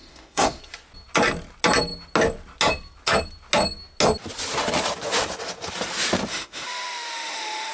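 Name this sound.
chainsaw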